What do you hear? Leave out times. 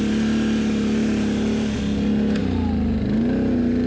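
Can-Am Outlander XMR 850 ATV's V-twin engine running under throttle. Its pitch drops and climbs back several times as the throttle is eased off and opened again.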